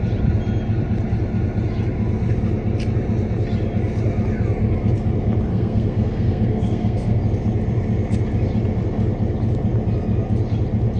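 Diesel locomotive engine idling: a steady low rumble that holds the same pitch throughout. A short high chirp comes near the end.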